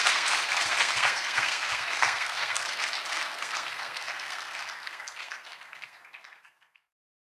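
Audience applauding, loudest at first and dying away over about six seconds, then cutting to silence about six and a half seconds in.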